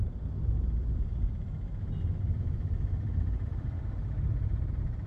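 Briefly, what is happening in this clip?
Cabin sound of a Volkswagen Taigun GT's 1.5 TSI turbocharged four-cylinder petrol engine on its stock exhaust while driving, heard as a steady low rumble together with tyre and road noise.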